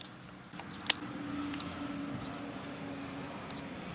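An engine running steadily with a low hum that grows louder about a second in, with a single sharp click around the same point.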